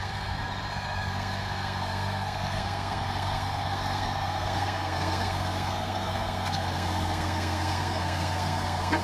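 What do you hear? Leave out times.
Ursus 1224 tractor's diesel engine running steadily under load while pulling a disc harrow through stubble.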